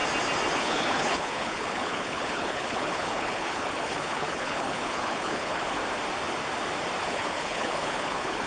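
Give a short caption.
Steady rushing noise with no distinct events, which shifts abruptly in level and tone a few times.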